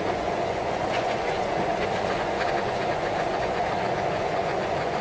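A steady, loud mechanical drone, like a fan or motor running, with faint crinkles of paper as pastry is unrolled from its wrapping.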